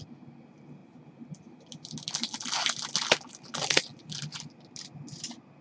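Cardboard trading cards handled and shuffled by gloved hands: a dense burst of rustling and sliding from about two to four seconds in, then lighter scrapes and clicks.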